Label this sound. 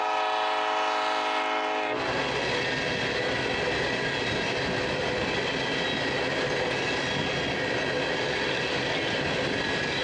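train horn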